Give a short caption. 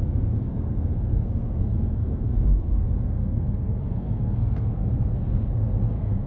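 A car driving on the road, heard from inside: a loud, steady low rumble of road and engine noise.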